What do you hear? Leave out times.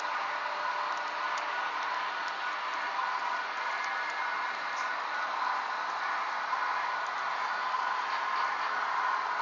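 HO-scale model passenger train rolling past, a steady even running noise of its wheels on the rails with a faint whine.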